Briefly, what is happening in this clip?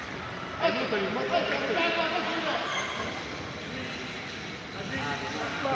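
Spectators' voices and chatter throughout, with a few sharp knocks.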